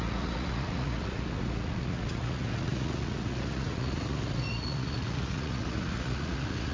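Motor scooter engine running steadily while the scooter creeps through dense, slow traffic, with a constant hum of surrounding motorcycle and car traffic.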